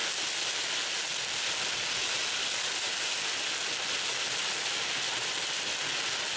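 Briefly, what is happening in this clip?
Heavy rain hitting a car's roof and windshield, heard from inside the car.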